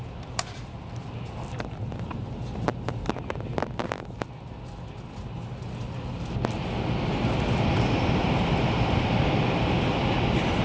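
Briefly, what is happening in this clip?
Cabin noise of a Taiwan High Speed Rail 700T electric train running at speed.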